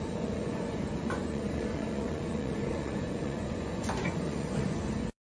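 Steady mechanical hum of a Toyoda FH450S horizontal machining center running idle, with two light clicks as its tool magazine rack is handled, about one and a half seconds in and near the end. The sound cuts off suddenly near the end.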